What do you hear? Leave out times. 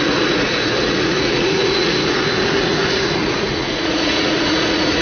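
Jet engines of a Boeing 747-400 running, a steady roar with a high whine.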